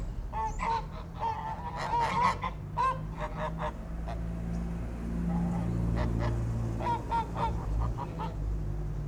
Norton, Malton, UK - Xmas geese ...
A gaggle of domestic geese in a backgarden ... how many days before they are gone ..? LS 11 integral mics ...
12 December 2016, ~10:00